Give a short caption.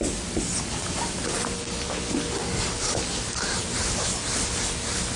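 Handwriting with a writing tool, squeaking and tapping against the writing surface.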